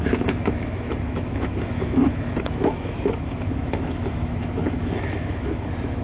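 Cardboard drone box being handled on a hard floor while it is opened: scattered light taps, clicks and scrapes over a steady low background hum.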